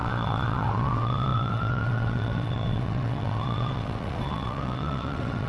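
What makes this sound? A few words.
siren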